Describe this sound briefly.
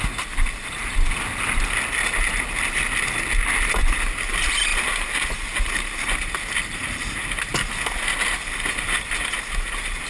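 Water splashing and lapping against the hull of a Walker Bay 10 sailing dinghy under way, with wind gusting across the microphone and a few knocks.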